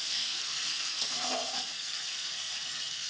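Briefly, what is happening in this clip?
Ground cumin-and-red-chilli paste sizzling steadily in hot mustard oil in a wok, with the oil separated from the paste: the frying of the masala is done.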